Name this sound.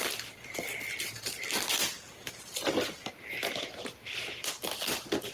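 plastic wrap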